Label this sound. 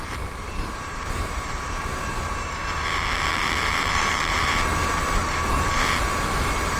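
model airplane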